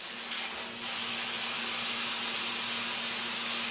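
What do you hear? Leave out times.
Victor plasma cutter's torch cutting steel plate: the arc and its air jet give a loud, steady hiss.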